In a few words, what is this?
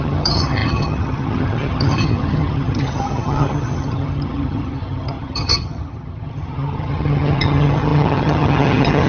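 spoon and bowl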